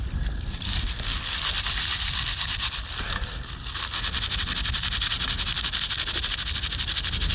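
Dry, papery bark being rubbed and crumpled between the palms to fluff up tinder: a steady, fast crackling rustle that starts about a second in. Wind rumbles low on the microphone throughout.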